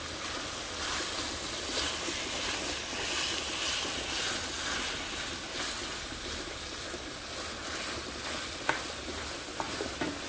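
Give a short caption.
Ground beef and onion sizzling in a skillet as a wooden spatula stirs it, with occasional sharp clicks of the spatula against the pan.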